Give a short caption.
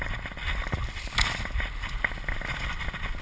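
Mountain bike riding over a bumpy dirt and leaf-covered forest trail: tyre noise on the ground, the chain and frame rattling over bumps, and wind rumbling on the microphone.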